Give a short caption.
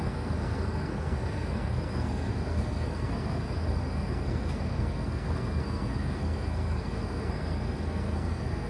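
Steady low engine drone of a ferry boat under way, heard on board, with an even rumble that holds at one level throughout.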